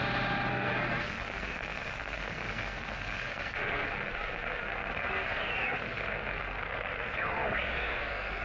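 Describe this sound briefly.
Handheld radio being tuned: loud static hiss that shifts abruptly from one band of noise to another.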